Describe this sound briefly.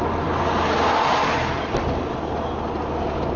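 Car cabin noise while driving: steady tyre and road rumble with a low engine drone.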